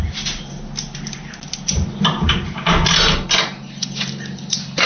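Scattered light clicks and clinks of metal hardware being handled by hand on a garden tractor's steel frame, with louder rattling clusters about three seconds in and again near the end, over a faint steady low hum.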